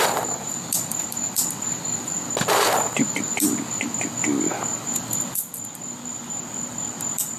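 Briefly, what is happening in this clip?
Scattered sharp clicks and knocks of a gas-blowback airsoft pistol and its magazine being handled during a magazine swap, over a steady high cricket chirp.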